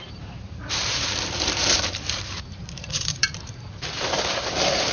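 Lumps of rock sugar rattling and clinking against a glass jar of plums, in two long bursts with a few sharp clicks between them.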